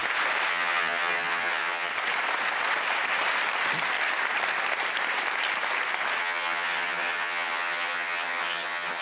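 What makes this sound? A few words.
audience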